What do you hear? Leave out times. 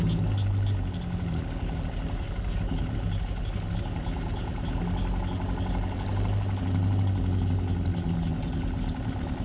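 Off-road 4x4 vehicle's engine running under load, its revs rising and falling.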